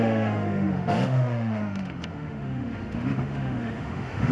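Dirt-track race car engines revving past, their pitch rising and falling as the drivers work the throttle, with a few sharp knocks about one and two seconds in as a crashed car tumbles over.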